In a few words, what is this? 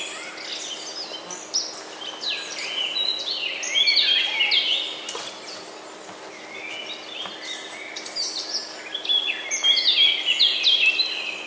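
axe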